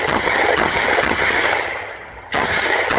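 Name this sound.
revolver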